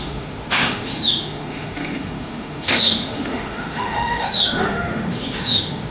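Three sharp knocks on a wooden cutting board while tomato slices are handled and set down: about half a second in, about two and a half seconds in, and at the end. Short falling bird chirps sound in the background every second or so.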